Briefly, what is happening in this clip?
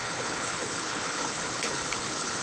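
Steady high-pitched drone of insects outdoors, running on evenly.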